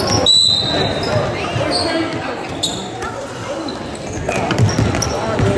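Basketball dribbled on a hardwood gym floor in a run of repeated bounces, echoing in the hall, with voices calling out around the court and a couple of short high squeaks.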